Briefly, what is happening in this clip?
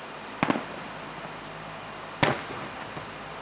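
Aerial fireworks shells going off in a display.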